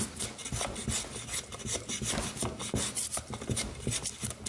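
Block plane scraping across a wet maple board in quick, short strokes, several a second, each a rasping shave as the blade lifts curls from the green wood.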